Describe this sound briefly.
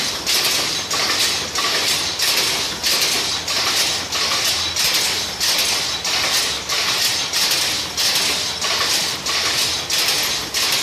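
A 4×4 pick-and-pick shuttle power loom weaving at a steady speed.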